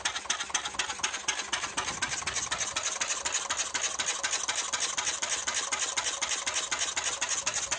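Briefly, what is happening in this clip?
COLO two-cylinder stationary diesel engine running steadily, with a fast, even beat of firing strokes.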